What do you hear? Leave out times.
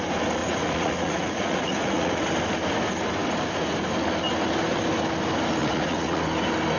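Kubota DC-105X combine harvester working close by, cutting and threshing flattened rice: a steady diesel engine drone under the dense clatter of the header, reel and threshing machinery.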